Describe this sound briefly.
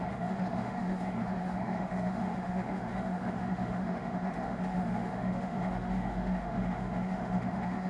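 A steady low mechanical hum, unchanging throughout, of some running machine or appliance.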